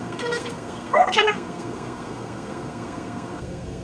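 Two short, high-pitched meow-like calls, a faint one about half a second in and a louder one about a second later, over a faint steady hum that cuts off near the end.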